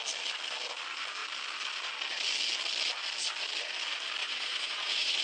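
Live metal band playing loud and continuously: distorted guitars, bass and drums with a vocalist screaming into a microphone. Recorded on a small camera microphone that is overloaded, so it comes across as a dense, harsh, crackling wall of noise with no low end.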